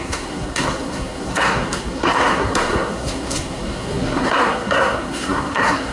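Fingers mixing seasoned breadcrumbs in a glass pie plate: a few short, scratchy rustles of crumbs scraping against the glass.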